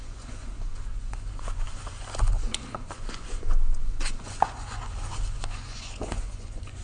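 Paper and book pages rustling and being handled at a wooden lectern: a hymnbook closed, a sheet lifted and pages turned, with scattered soft clicks and brushing sounds over a low steady hum.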